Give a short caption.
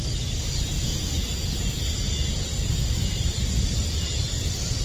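Steady chorus of crickets and other night insects, with a low rumble underneath.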